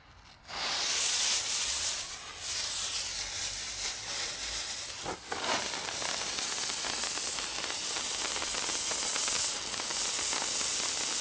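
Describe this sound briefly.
Comet 'Feuerdrachen' hand fountain firework burning.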